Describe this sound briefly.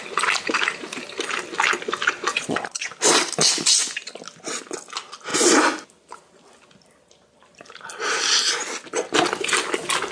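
Close-miked eating sounds: shrimp shells crackling as they are cracked and peeled by hand, mixed with wet chewing and mouth sounds.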